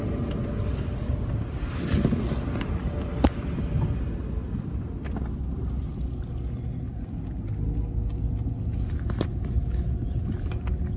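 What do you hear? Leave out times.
Car cabin rumble as the car drives slowly out of an automatic car wash bay and across the lot.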